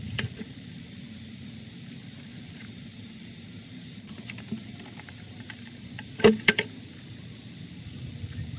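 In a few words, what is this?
pouring soil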